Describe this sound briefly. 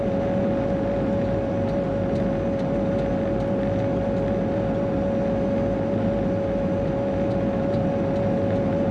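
Caterpillar 140G motor grader's six-cylinder Cat 3306 diesel running steadily under way, with a constant high whine riding over the engine sound, heard from inside the cab.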